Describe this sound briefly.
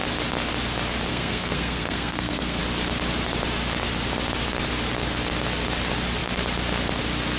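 Steady hiss and low hum of analog videotape playback.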